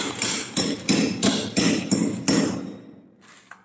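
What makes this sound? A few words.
ice scraping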